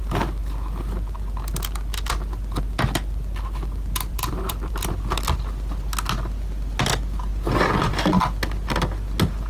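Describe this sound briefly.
Plastic LEGO bricks clicking and clattering as a hand handles and turns a LEGO model engine: scattered irregular clicks.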